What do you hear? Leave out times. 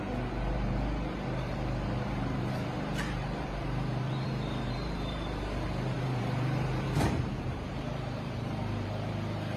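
Steady drone of engine-driven concrete equipment running, with a few sharp knocks.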